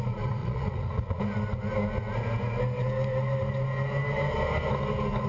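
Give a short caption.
Mazda RX3's rotary engine, loud inside the stripped race cabin, its revs rising and falling over and over as the car is driven hard through an autocross course.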